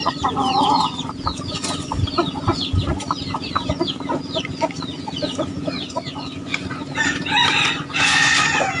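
Flock of free-range chickens and roosters clucking, with a rooster crowing and many quick high chirps throughout.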